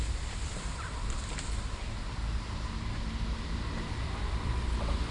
ruisend riet, trein op de achtergrond
rustling sheer, train in background
Leiden, The Netherlands, 7 September